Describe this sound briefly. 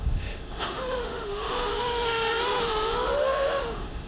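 Home-built quadcopter's motors and propellers buzzing overhead, the pitch rising and falling in three swells as the throttle changes.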